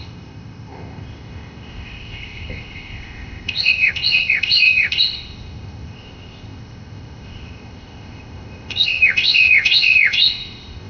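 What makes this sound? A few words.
bird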